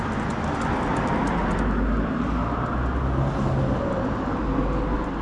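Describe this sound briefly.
Steady street traffic noise: cars passing along the road, a continuous rumble of engines and tyres.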